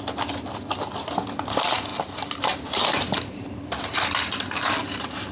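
Crinkling and crackling of a clear plastic blister pack being handled and pulled apart to free a toy jeep, in several bursts with short pauses between.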